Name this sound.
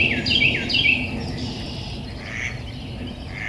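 songbird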